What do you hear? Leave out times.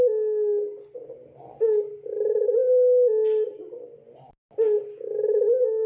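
A Barbary dove (domestic ring-necked dove) cooing loudly.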